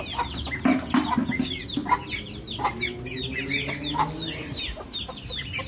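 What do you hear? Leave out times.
Chickens clucking amid a constant chatter of quick, high, falling chirps from chicks or other small caged birds.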